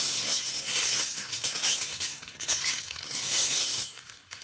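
A crackling noise with high tinkling notes, swelling and easing several times and thinning out near the end.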